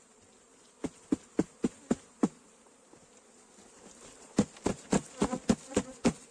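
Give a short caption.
Honeybee swarm humming steadily.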